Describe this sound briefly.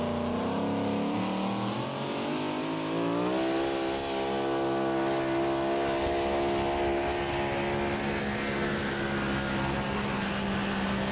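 Supercharged Hemi V8 of a pulling pickup truck under full load as it drags a weight-transfer sled.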